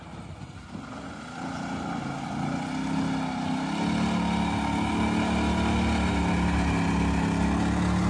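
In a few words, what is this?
boat engine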